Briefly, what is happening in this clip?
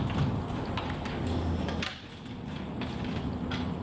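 Scattered metallic knocks and clanks as a person climbs an aluminium ladder.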